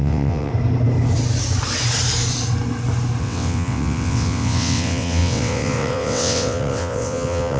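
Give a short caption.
Trane XE80 gas furnace running with its draft inducer motor and blower on, a steady low hum.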